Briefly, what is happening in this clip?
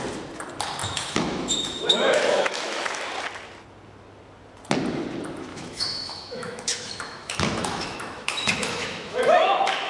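Table tennis points being played: the celluloid ball clicking off the bats and the table in rapid, irregular rallies, echoing in a large hall, with bursts of spectators' voices between points.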